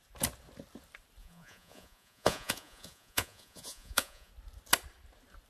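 A blade chopping on wood: about seven sharp strikes at uneven intervals.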